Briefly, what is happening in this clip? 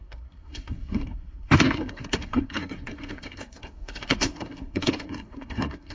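Socket ratchet clicking in irregular runs as a nut is loosened.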